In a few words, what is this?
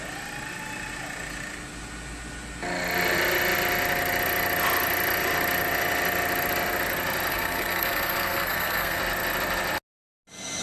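milling machine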